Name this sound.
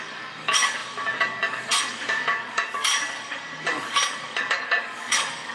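barbell plates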